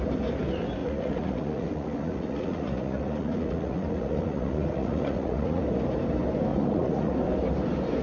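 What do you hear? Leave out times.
Steady running noise of a 1935 Orenstein & Koppel two-foot-gauge steam locomotive under way, heard from its cab, with its wheels on the rails.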